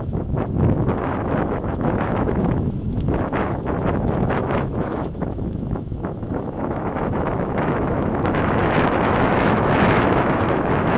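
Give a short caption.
Wind buffeting the microphone of a mountain bike on the move, mixed with the bike rattling and knocking over a rough paved lane.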